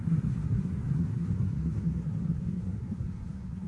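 Steady low rumble of engine and road noise heard from inside a moving taxi's cabin, easing slightly near the end.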